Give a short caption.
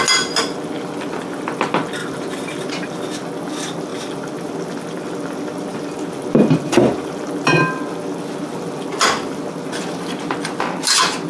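Broth and sauces simmering in a wok with chicken and onion, a steady low hiss. Over it come scattered clinks and knocks of kitchen utensils and dishes.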